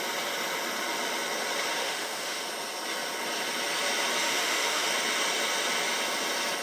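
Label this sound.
heat gun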